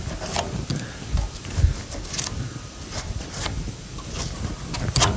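A stick scraping and knocking in the sawdust chute and grates under a band sawmill, poking out packed sawdust, with scattered scrapes and taps and a sharper knock about five seconds in. The blade is switched off.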